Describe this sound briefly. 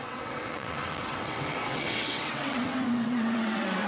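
Renault Clio R3 rally car's four-cylinder engine at racing revs. The pitch swoops down and back up as the car brakes and downshifts for corners.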